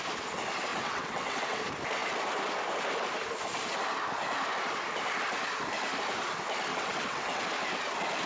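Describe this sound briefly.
Electric locomotive's multi-tone horn sounding as an express train approaches.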